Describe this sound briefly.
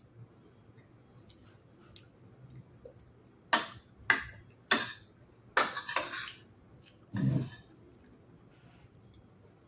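Metal spoon and fork clinking and scraping on a plate of rice during a meal: scattered short clinks.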